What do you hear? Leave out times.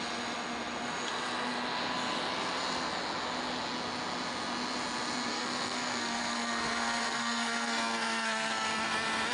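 A 1:10-scale Fazer RC car's motor revving as it drives.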